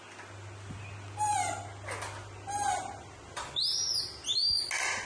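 Baby macaques calling: two falling calls, then a quick run of short, high-pitched squeaks. A sharp click near the end.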